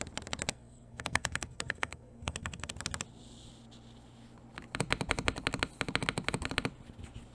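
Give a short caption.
Typing on a Jamesdonkey RS2 gasket-mount mechanical keyboard with linear switches. It starts as short bursts of keystrokes with brief pauses between them.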